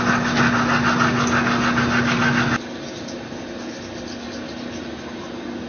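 Teeth being brushed with a toothbrush: a quick, scratchy scrubbing rhythm over a steady low hum. The louder part with the hum cuts off suddenly about two and a half seconds in, and quieter brushing strokes go on after it.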